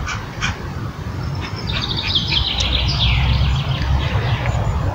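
A songbird singing one faint phrase of rapid notes that step down in pitch over about two seconds, over a low steady rumble.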